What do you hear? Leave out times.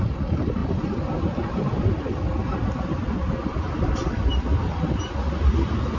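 Pickup truck cab: a repeating warning chime sounds as the engine starts. After a short cut, the truck pulls a loaded hay trailer with a steady low engine and road rumble.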